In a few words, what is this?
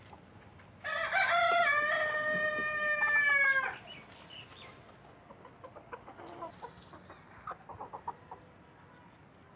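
chicken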